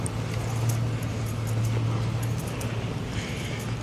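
Steady low hum of a parked fire engine's diesel idling, with outdoor background noise.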